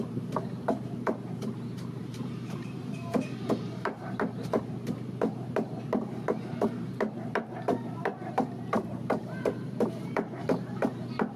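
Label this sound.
mortar and pestle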